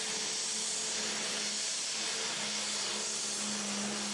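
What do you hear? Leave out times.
Pro Stock pulling tractor's turbocharged diesel engine running flat out through a pull.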